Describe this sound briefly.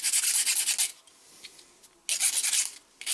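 Hand-shaping a G10 fibreglass knife scale with rapid back-and-forth abrasive strokes, in three bursts, the last the longest.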